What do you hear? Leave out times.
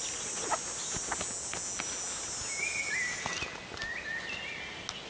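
Woodland ambience.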